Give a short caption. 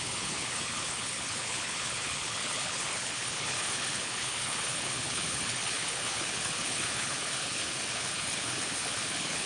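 Indian Air Force Mi-17 helicopter running on the ground, its twin turboshaft engines giving a steady high whine over the loud, even rotor and engine noise.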